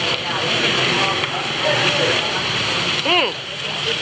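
Steady hissing din of a busy restaurant with voices chattering underneath, and one short rising-and-falling vocal exclamation near the end.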